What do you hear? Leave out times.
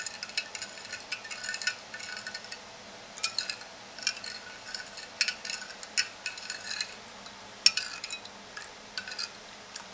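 Metal spoon stirring a thin liquid in a ceramic bowl, clinking and scraping against the bowl's sides in a quick, irregular run of strokes.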